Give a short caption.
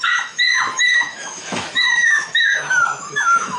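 Eight-week-old Belgian Malinois puppy whining and yipping in short high-pitched cries, many falling in pitch.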